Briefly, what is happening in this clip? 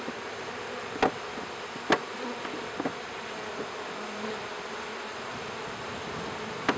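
Steady mass buzzing of thousands of honey bees just shaken from a package into an open top-bar hive, swelling louder now and then.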